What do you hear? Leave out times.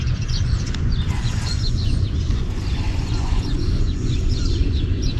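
Small birds chirping repeatedly over a steady low rumble.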